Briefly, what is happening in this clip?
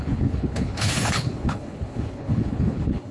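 Plastic housing and motor parts of a Makita DDF446 cordless drill being handled and fitted together.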